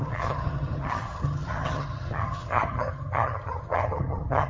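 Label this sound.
dog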